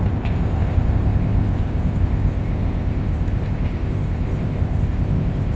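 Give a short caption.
City street traffic.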